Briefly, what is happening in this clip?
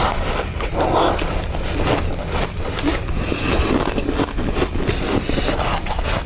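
Close-miked crunching and chewing of blue-dyed crushed ice eaten by the spoonful, the icy crystals cracking between the teeth in a dense, continuous stream of small crunches. A spoon scrapes through the ice in between bites.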